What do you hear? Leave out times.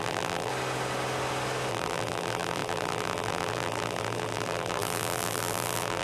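Steady, loud machinery drone of a dry batch concrete plant running, with a low hum under a dense wash of noise.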